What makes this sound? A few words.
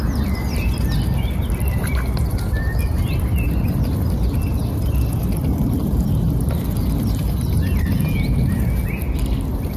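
duck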